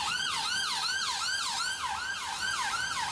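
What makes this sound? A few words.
siren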